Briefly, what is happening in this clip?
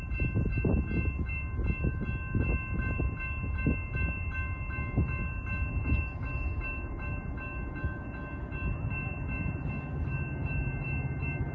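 Railroad grade-crossing warning bells ringing continuously, heard as a steady multi-note ring, likely set off by an approaching Metra train. Wind buffets the microphone with a low, gusty rumble throughout.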